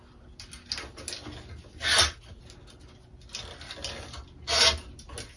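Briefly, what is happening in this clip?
Squash string being woven as a cross string through the main strings and drawn through by hand, a rubbing rasp of string on string with each pull.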